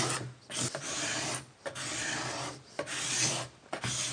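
Cabinet scraper drawn across an end-grain oak and sycamore board in repeated strokes, about one a second, shaving off the dried glue lines between the strips.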